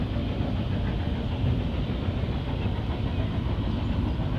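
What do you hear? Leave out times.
GWR Manor-class 4-6-0 steam locomotive 7820 working hard under load with a train of coaches, its exhaust growing steadily louder as it approaches.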